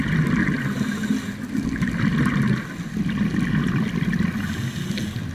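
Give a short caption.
Scuba diver's regulator breathing heard underwater through a camera housing.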